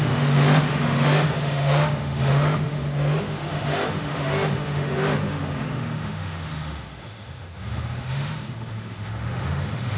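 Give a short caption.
Demolition-derby pickup trucks' engines running hard and revving.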